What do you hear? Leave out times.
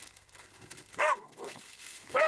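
A dog barking in short loud barks.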